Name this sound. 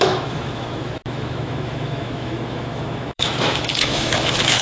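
paper handling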